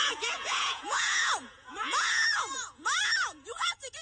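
Women screaming and yelling in a fight, a string of high shrieks that rise and fall, about six in four seconds.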